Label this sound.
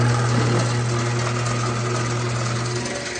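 garage door opener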